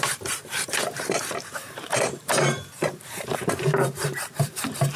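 Cleaver cutting through a boiled beef tail and knocking on a wooden chopping block: a series of uneven knocks and slicing scrapes, the loudest two close together a little past two seconds in.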